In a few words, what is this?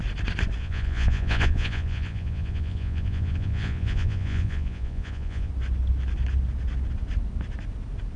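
car engine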